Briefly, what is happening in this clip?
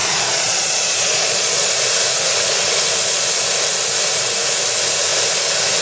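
MD 902 Explorer air ambulance helicopter running on the ground before take-off: a loud, steady turbine whine over the rushing noise of the turning rotor.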